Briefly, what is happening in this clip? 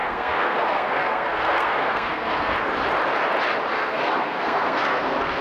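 Jet roar of a Boeing 727 climbing out after takeoff: a broad rush with a slowly sweeping, phasing tone as it passes overhead and draws away.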